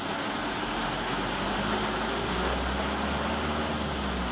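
Car driving through heavy rain: a steady hiss of rain and wet road with the engine running underneath. A deep low hum comes in about halfway through and stops just before the end.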